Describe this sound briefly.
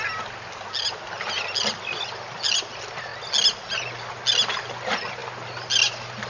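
Birds calling in many short calls over the steady wash of water lapping around moored boats.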